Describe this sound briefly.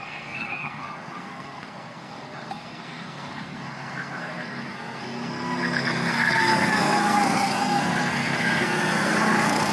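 Go-kart engines running as several karts lap the track. Their whine swells as karts come near and fades as they move off.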